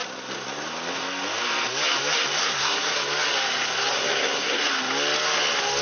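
Snowmobile engine running at low speed and being blipped, its pitch rising and falling in waves and growing gradually louder.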